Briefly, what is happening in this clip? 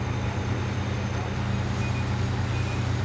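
Large diesel engine of fire apparatus running steadily.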